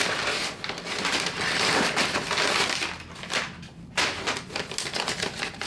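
Crumpled brown packing paper crinkling and rustling as a hand rummages through it inside a cardboard shipping box. There is a short pause about two-thirds of the way in.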